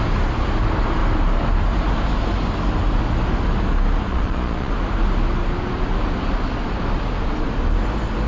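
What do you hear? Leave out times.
Steady rumbling background noise with no distinct events.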